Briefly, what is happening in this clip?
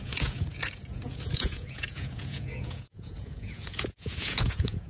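Irregular sharp clicks, snaps and rustles as leafy plant stems are pushed aside and small fruits are picked off by hand, over a low steady rumble.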